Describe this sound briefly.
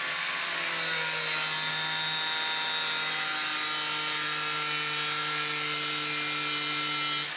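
Corded handheld angle grinder with a cutting disc slicing through a 6-inch PVC pipe.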